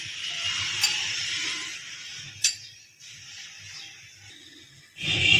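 A metal spoon scraping and clinking against small glass dessert cups while biscuit crumbs are spooned in, with sharp clinks about one second and nearly three seconds in. Near the end there is a louder scrape lasting about a second.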